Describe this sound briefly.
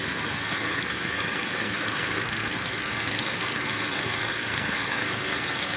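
Heavy machinery engine running steadily, a constant drone with a faint steady whine over it.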